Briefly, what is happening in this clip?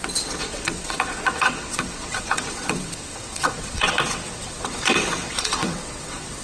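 Light, irregular metal clicks and ticks as a header-wrap clamp tool is twisted to cinch a locking clamp tight around a heat-wrapped exhaust tube.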